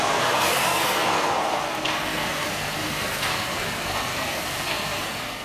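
Steady rushing noise of a construction site, with a few faint knocks.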